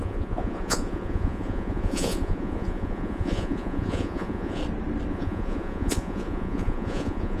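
Close-miked chewing of crunchy raw cucumber, with sharp crunches about a second in, around two seconds in and about six seconds in, and softer crunching between, over a steady low hum.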